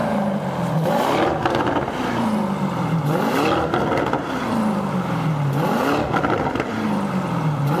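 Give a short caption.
Lamborghini Urus's twin-turbo V8 revved again and again through a Fi Exhaust valvetronic catback with the valves open in Corsa/Sport mode.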